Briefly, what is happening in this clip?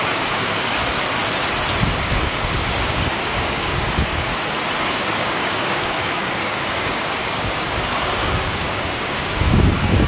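Heavy rain falling steadily, a dense even hiss.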